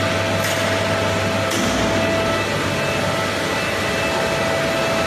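Manual dry sandblasting cabinet running with a steady hum and a constant mid-pitched tone, with two short hissing bursts about a half and one and a half seconds in.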